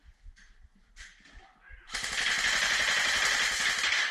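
Airsoft electric gun firing a long full-auto burst, starting about two seconds in and stopping just before the end.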